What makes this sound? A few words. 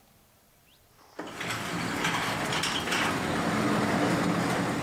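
sliding barn door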